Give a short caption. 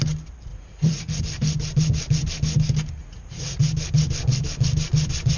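Acrylic knife-handle scale rubbed rapidly back and forth by hand on a sheet of sandpaper, roughing up its flat side for gluing. Three runs of quick scraping strokes with short pauses between.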